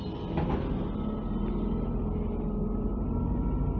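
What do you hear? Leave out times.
MAZ-203 city bus engine running, heard from inside the passenger cabin.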